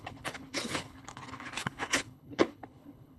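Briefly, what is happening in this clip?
Cardboard box being handled and opened by hand.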